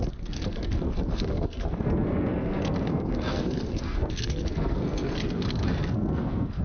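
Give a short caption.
Wind buffeting the microphone high on a steel cell tower, with irregular clicks and knocks from a climber's hands and gear on the tower's steel members.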